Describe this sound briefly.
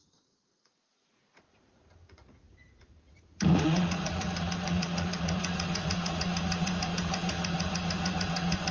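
An industrial cylinder-arm leather sewing machine. Two short clicks come first.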